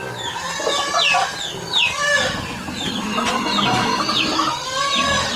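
Domestic chickens clucking, among many short high chirps that fall in pitch, several a second.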